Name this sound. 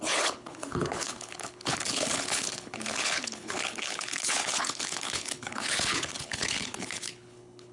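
foil wrapper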